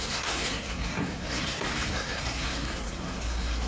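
Food sizzling on a tabletop barbecue grill pan, with a few sharp clicks of chopsticks against the pan and dishes.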